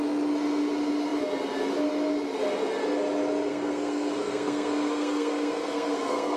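Hydraulic pump of a radio-controlled model Volvo EC480D excavator running with a steady whine while the boom, swing and grab are worked, its pitch dipping briefly a couple of times as the load changes. This is the older, noisy pump, not the newer silent type.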